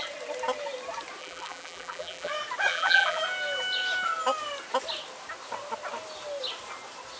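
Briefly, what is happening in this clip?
A flock of light Brahma chickens clucking.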